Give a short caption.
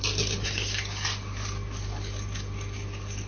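Small craft scissors snipping through card in short, irregular cuts, faint, over a low steady hum.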